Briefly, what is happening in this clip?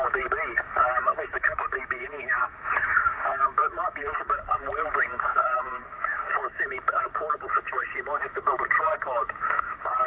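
A man talking over long-distance HF single-sideband radio, heard from the Yaesu FT-857D transceiver's speaker: a thin, narrow-band voice with the multipath echo of the path on his signal.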